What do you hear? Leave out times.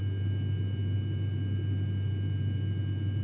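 Steady cabin drone of an airliner in flight: a loud, unchanging low hum with a few faint thin high tones above it.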